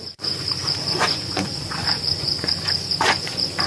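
Crickets chirping in a steady, high, evenly pulsing trill.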